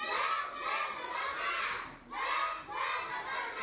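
A class of young children calling out together, many voices at once, in two loud stretches with a short dip about two seconds in.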